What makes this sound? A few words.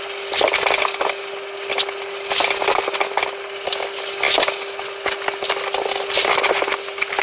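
sewing machine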